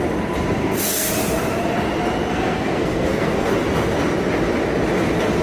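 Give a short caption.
A New York City subway train on the Lexington Avenue line pulling out of the station.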